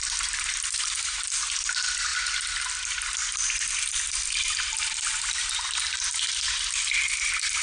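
Water dripping: many irregular drops falling in quick succession, some giving short ringing plinks.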